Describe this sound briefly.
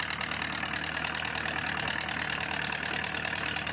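Antique farm tractor engine running steadily under load as it tows a weighted stone-boat sled in a tractor pull.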